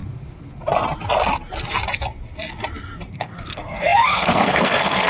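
Battery-powered RC monster truck crunching over landscaping rocks in short scattered clatters. About four seconds in, its electric motor and drive start running hard with a brief rising whine, a loud steady noise as it climbs out onto the pavement.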